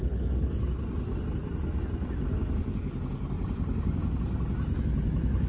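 Sand-delivery truck's engine running as the truck comes slowly up a dirt lane, a steady low rumble that grows a little louder in the second half.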